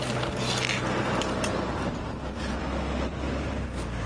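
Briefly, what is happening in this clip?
Hard plastic wheels of a small child's ride-on toy rolling over concrete paving stones: a continuous loud rumble with scattered clicks and clatters, over a steady low drone.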